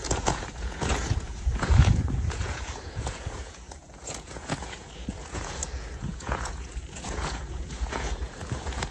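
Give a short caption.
Boots of hikers walking over a dry forest floor, an uneven crunch of dirt, pine needles and twigs with rustling of packs and brush, and a few sharper cracks of sticks underfoot.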